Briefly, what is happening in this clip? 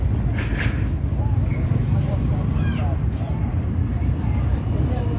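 Play-park ambience.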